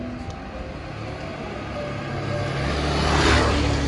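A motor vehicle passing by on the street, its sound building to a peak near the end.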